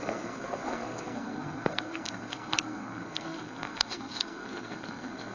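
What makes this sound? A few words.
ambience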